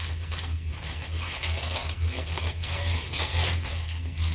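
Scissors snipping through a thin paper napkin, with the paper rustling in the hand: a series of short, crisp, irregular cuts. A steady low hum runs underneath.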